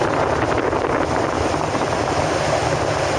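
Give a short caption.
Steady cabin noise of a Boeing 737-800 in flight.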